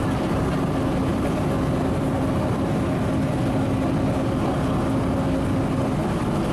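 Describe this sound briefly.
Inside a LAZ-695N bus under way: the steady drone of its engine along with road noise.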